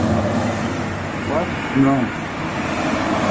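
Steady outdoor background noise, like a vehicle or traffic running, with a man's brief 'What? No.' about one and a half seconds in.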